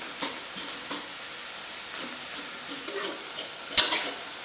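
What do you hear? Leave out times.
Chopped frog meat stir-frying in a wok, sizzling steadily, while a metal spoon scrapes and knocks against the pan.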